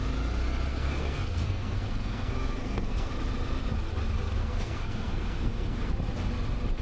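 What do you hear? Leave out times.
Honda XRE300's single-cylinder engine running at low revs on a slow ride over a wet, rocky gravel track, its note rising and falling a little. Scattered clicks and knocks come from the stones under the tyres.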